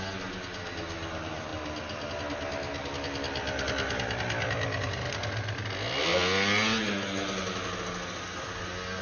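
A motor vehicle engine running close by, its pitch climbing about six seconds in as it revs up, then holding a little higher.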